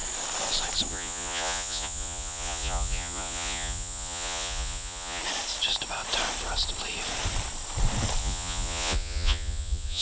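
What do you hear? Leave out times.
Two people whispering, soft speech that the recogniser did not catch.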